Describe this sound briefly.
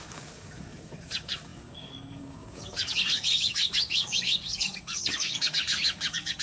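Many small birds chirping in a dense, rapid chatter.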